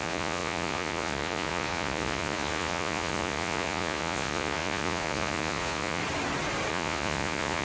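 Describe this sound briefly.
Heavy rain pouring down steadily, an even, unbroken hiss that neither builds nor eases.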